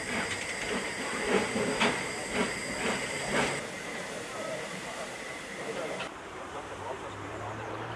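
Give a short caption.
Narrow-gauge steam locomotive standing in steam with its boiler at working pressure, hissing steadily.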